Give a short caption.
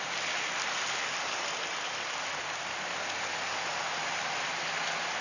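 Steady rushing hiss of a car driving on a rain-soaked road, heard from inside the car: tyres on wet tarmac and rain, with a low engine hum beneath.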